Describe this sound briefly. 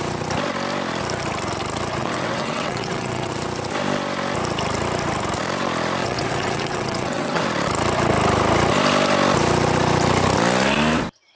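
Miniature toy diesel-engine water pump running, with a wavering engine pitch over water splashing.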